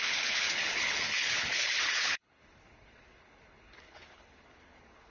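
Loud, even rustling hiss that cuts off suddenly about two seconds in, leaving only a faint steady hiss.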